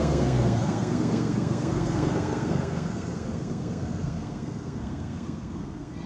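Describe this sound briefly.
Motor vehicle engines passing.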